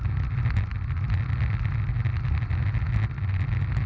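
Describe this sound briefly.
Roller-ski wheels rolling over coarse asphalt, picked up through a camera mounted on the ski: a loud, steady rumble with scattered small clicks.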